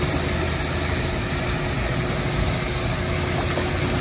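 Steady rush of turbulent water pouring out of a dam's gates, an even roar that holds level throughout.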